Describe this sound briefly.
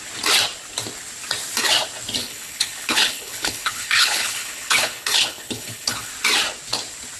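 A plastic spatula stirring and scraping catfish pieces in turmeric sauce around a metal wok, with frequent irregular scrapes and knocks over a steady frying sizzle.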